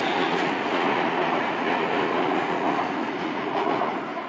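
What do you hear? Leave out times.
A diesel long-distance passenger train (an NSW XPT or Xplorer) passing through the station without stopping.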